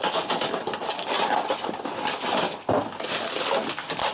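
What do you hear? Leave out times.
Cardboard blind boxes and foil bags of vinyl mini figures being torn open and handled, a busy run of crinkling and crackling.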